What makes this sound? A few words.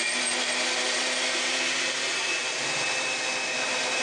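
blender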